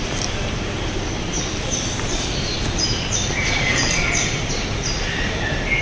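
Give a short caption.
Steady low hum and background noise, with short, high bird-like chirps scattered through it.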